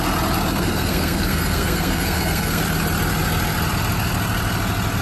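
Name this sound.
bus engine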